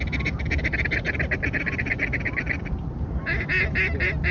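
Waterfowl calling in two fast runs of short, high, evenly spaced notes: the first quick and steady, the second louder and slower, starting after a short pause about three and a half seconds in.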